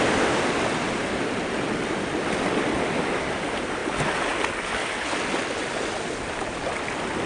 Alghero Sassari, Italy - A Walk Along a Stormy Beach
I recorded this while walking in the water on a beach in Alghero. As you can hear in the first part of the recording, the water was a little cold
May 2005